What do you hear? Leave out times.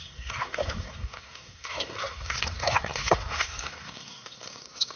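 Stream water sloshing, trickling and splashing as a woven bamboo basket of wild mushrooms is dipped and swished to wash them.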